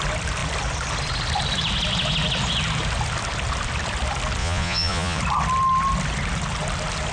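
River water flowing steadily. Over it, a short high rattling trill comes around one and a half seconds in, and a brief whistled bird call about five and a half seconds in.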